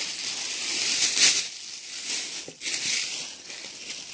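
Plastic packaging crinkling and rustling as shopping items are picked up and moved around, with small crackles.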